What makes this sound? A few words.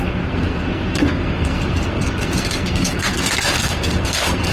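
card pack wrapper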